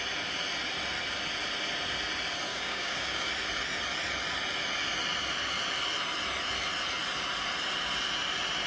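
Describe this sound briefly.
Express Cat. No. 4600 hot air gun running steadily, blowing a constant rush of air with a high whine in it as it heats a heat-shrinkable sleeve.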